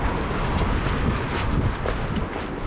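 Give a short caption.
Wind buffeting the microphone, with road traffic going by on the street.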